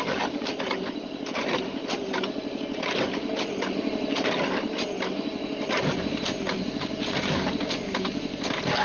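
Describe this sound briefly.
Pandrol CD300 IQ hydraulic clip driver at work on rail fastening clips: a steady hydraulic and engine drone with many sharp metallic clicks and clanks from the clipping mechanism.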